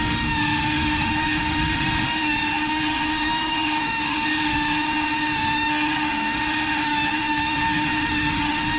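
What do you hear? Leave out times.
GEPRC CineLog35 cinewhoop FPV drone's brushless motors and propellers whining steadily, recorded from the GoPro on board, the pitch wavering slightly as the throttle changes.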